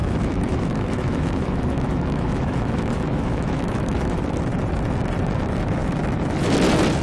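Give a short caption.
Falcon 9 first stage's nine Merlin engines firing during ascent, heard as a steady deep rumbling rocket noise.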